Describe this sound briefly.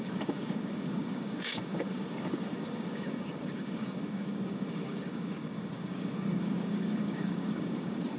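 Low, steady hum of a car's engine idling in stopped traffic, heard from inside the cabin.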